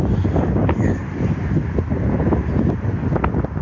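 Wind buffeting the microphone: a loud, uneven low rumble, with a couple of faint clicks.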